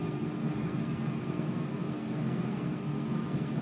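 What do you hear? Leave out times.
Cabin noise inside an Airbus A330-300 taxiing: a steady low rumble from the engines at taxi power, with a constant hum and a faint higher steady tone running through it.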